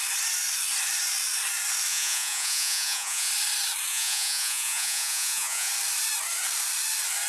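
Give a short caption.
Two-and-a-half-week-old red-rumped parrot nestlings calling together in the nest box: a loud, continuous, raspy chorus of overlapping short cheeps that rise and fall, with a couple of sharp clicks.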